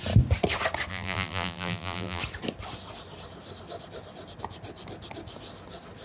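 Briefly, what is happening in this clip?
Cotton cloth wrapped over the fingers rubbing a leather shoe in rapid strokes, wiping off old cream and wax with cleaner.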